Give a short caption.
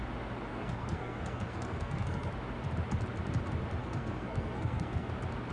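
Typing on a computer keyboard: irregular runs of quick key clicks over a steady hiss and low hum.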